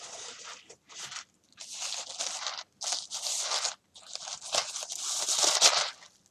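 White tissue-paper wrapping crinkling in a string of short rustles as a small gift package is handled and its purple ribbon is pulled off, the longest rustle near the end.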